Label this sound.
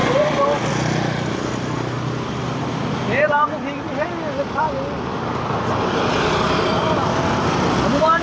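traffic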